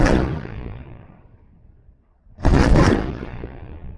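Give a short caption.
Gunshots from a VULKAN-M bullpup AK-pattern rifle.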